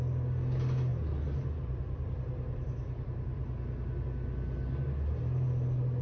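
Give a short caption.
Inside the cabin of a 2007 New Flyer D40LFR transit bus: its Cummins ISL inline-six diesel and Allison B400R transmission running with a loud, steady low drone. A whine above it dips in pitch early on and rises again later, with faint rattles throughout.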